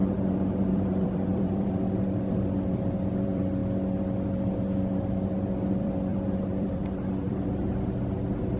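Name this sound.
machine hum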